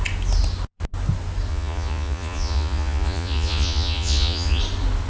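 Small birds chirping repeatedly in the background, with a burst of quick high chirps in the second half, over a steady low hum. The sound cuts out completely for a moment about half a second in.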